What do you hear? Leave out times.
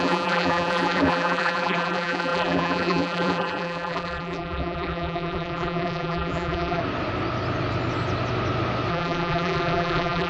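Double-stack intermodal freight cars rolling past, wheels clicking over the rail joints with thin high wheel squeal, fading away as the train's tail end recedes.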